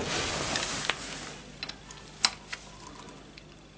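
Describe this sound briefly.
Metal clinks and clicks of a hand bit driver working the hex bolts of a Yamaha FZS1000 Fazer's aluminium footrest plate.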